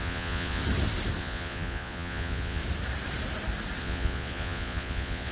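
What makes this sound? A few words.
wind and rain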